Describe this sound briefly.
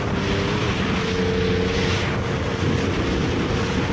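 Motorcycle engine running at a steady pitch while riding, heard from on board with heavy wind noise on the microphone.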